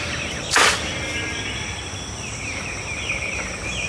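Outdoor ambience of birds chirping and a steady high insect drone, with one sharp knock a little under a second in.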